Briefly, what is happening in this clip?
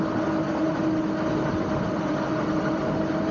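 970 hp John Deere 9900i self-propelled forage harvester running under load while chopping standing maize, heard close to its header: a loud, steady machine din with a constant whine.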